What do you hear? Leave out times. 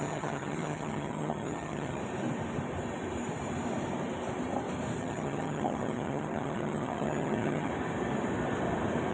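Indian Railways express passenger coaches rolling past at speed: a steady, loud rumble and rattle of steel wheels on the rails.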